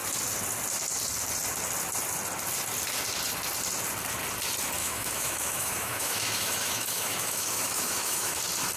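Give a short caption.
Steady rain falling on palm fronds and the ground: an even hiss with many small drop ticks.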